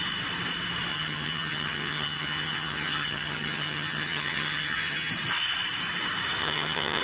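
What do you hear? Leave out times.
Bottling-line machinery running: an automatic depalletizer and its bottle conveyor make a steady noisy drone with a high whine.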